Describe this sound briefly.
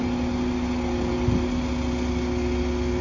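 Diesel engine idling steadily.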